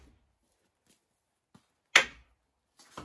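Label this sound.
hand saw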